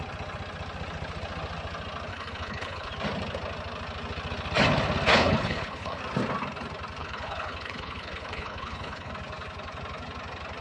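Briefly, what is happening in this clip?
Ford 4000 tractor engine running steadily under load as it pulls a heavily loaded log trailer out of mud.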